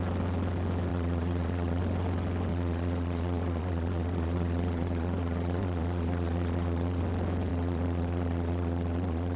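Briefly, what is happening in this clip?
Robinson R22 Beta II helicopter, its four-cylinder Lycoming piston engine and two-blade main rotor running steadily at takeoff power as it lifts off and climbs, heard from inside the cabin as a loud, steady low drone.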